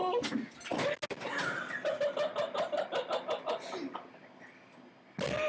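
A person laughing in quick rhythmic pulses, about five a second, for a couple of seconds, after a wavering vocal sound trails off; a sharp knock about half a second in and a short vocal outburst near the end.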